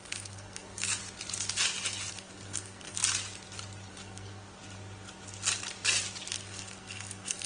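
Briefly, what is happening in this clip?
Dry onion skin crinkling and crackling as it is peeled off a whole onion by hand, in short, irregular rustles.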